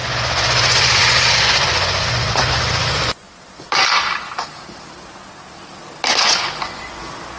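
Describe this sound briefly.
A training longsword striking a wooden pell.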